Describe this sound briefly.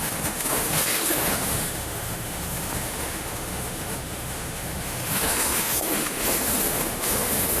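Rustling and clatter of a fabric bag and loose items being handled during a car search, close to the microphone, over steady background traffic and engine noise.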